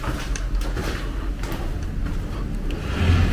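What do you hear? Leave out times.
Footsteps crunching and scuffing over fallen plaster and debris on a hard floor, an irregular run of short clicks and crunches with a few sharper knocks, in a reverberant empty building.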